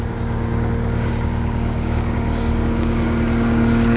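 Caterpillar 242D skid steer's diesel engine running at a steady pitch, growing slightly louder over the few seconds.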